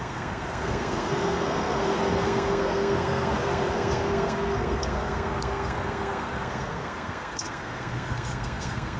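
An unexplained droning hum outdoors over a wash of traffic noise, which the listener takes for a strange sound in the sky coming from one direction. A held tone fades about six and a half seconds in, and a lower steady hum carries on.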